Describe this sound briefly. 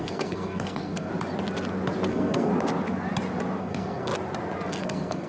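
A football being juggled with feet and knees.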